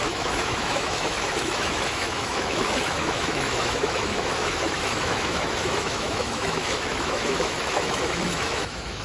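Steady rushing hiss of rain and running floodwater, dropping away suddenly near the end.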